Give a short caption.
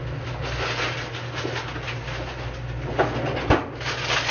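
Water heating in a lidded hammered-aluminium saucepan over a gas burner.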